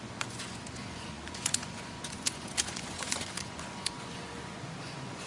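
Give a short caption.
Grocery store room tone.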